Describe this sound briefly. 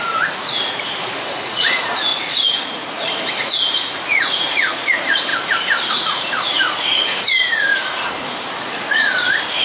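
Snowy-crowned robin-chat singing: a continuous run of varied short, rapid high chirps and trills, broken by lower slurred, falling and rising whistled phrases.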